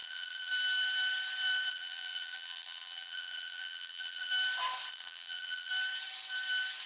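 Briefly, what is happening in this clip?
Small corded rotary tool running with a steady high whine, its small disc grinding against the raised numerals of a painted cast-iron measuring-wheel dial.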